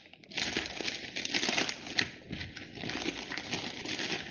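Plastic mailing envelope crinkling and rustling as it is handled and opened, in irregular swells.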